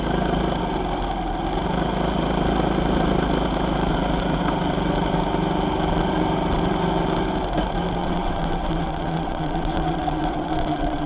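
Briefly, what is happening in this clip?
A vehicle's engine running on the road.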